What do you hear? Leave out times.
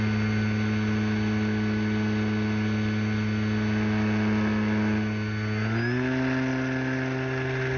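Electric motor and propeller of a Sport Cub RC model plane running in flight, heard from a camera on the plane itself.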